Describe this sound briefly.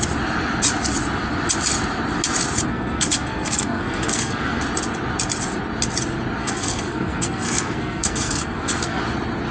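Shovel blade scraping and chopping into soil again and again, in short irregular strokes, over steady background road traffic.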